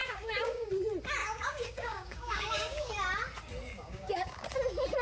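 Young children's high-pitched voices calling and chattering as they play.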